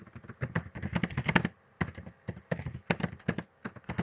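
Typing on a computer keyboard: quick runs of key clicks, with a brief pause about two seconds in.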